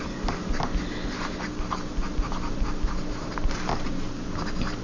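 Sailor 1911S fountain pen with a zoom nib writing on notebook paper: a run of short, irregular nib scratches and small taps as letters are formed.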